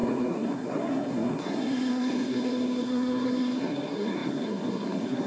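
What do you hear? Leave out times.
A freshly rebuilt Subaru STI 2.5-litre turbocharged flat-four running loud at a cold fast idle on its first start, with the whine of a power steering pump that is low on fluid.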